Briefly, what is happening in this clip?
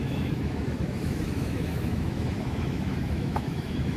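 Steady low rumble of road traffic.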